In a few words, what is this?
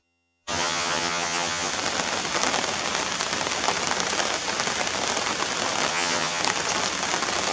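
rain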